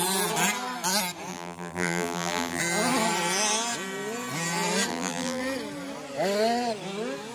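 Engines of several 1/5-scale 4WD radio-control racing trucks running together, each revving up and down as the trucks accelerate and brake around the track.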